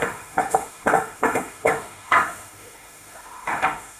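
Spoon knocking against a metal cooking pot and the plate of spices being emptied into it: about seven quick knocks, each ringing briefly, over the first two and a half seconds, then one more near the end.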